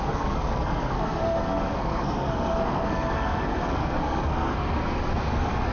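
Keikyu 1500-series electric train pulling out of the platform and moving away, its motors and wheels on the rails running steadily, with a faint thin whine that comes and goes.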